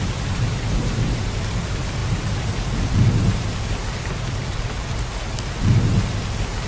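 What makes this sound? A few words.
rainstorm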